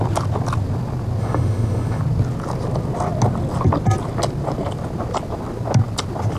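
Close-miked eating sounds: wet chewing and lip smacks, with the squish of fingers mixing rice and chicken curry on a steel plate, as scattered short clicks, a few louder ones about three and a half and five and a half seconds in.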